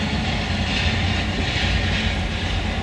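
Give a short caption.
Freight train of hopper wagons hauled by an electric locomotive, rolling along the far riverbank: a distant, steady rushing of wheels on rails that swells and eases, over a steady low hum.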